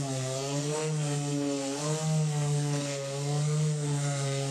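Small electric detail sander running steadily against a plywood cabinet, its motor whine wavering slightly in pitch as it is pushed over the wood. The wood is being sanded down to prepare it for finishing.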